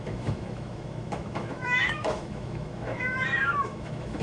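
A house cat meowing twice, a short meow about two seconds in and a longer one about a second later, with a sharp click just after the first.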